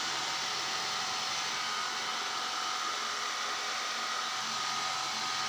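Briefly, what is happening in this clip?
A steady, even whooshing noise, like air from a running fan or blower, with a few faint steady tones in it and no change in level.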